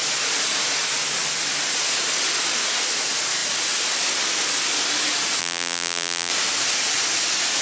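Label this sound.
water spray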